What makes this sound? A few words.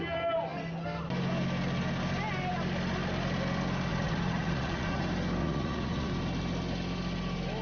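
road train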